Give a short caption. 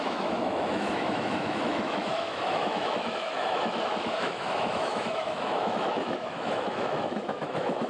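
Wagons of a long freight train loaded with shipping containers rolling past close by, with a steady loud rumble and a constant run of wheel clicks over the rail joints.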